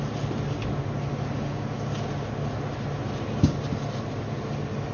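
Steady low hum of a cooling unit, with light rustling of plastic bags of microgreens being handled and a single sharp knock about two-thirds of the way in.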